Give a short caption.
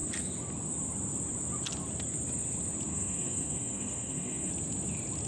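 Steady high-pitched drone of insects over a low outdoor hiss, with a few faint clicks late on.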